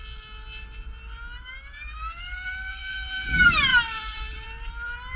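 Q500 pylon racing model plane's two-stroke glow engine running flat out, a high-pitched whine that climbs as the plane approaches and drops sharply as it flies past about four seconds in. The engine is set a bit rich.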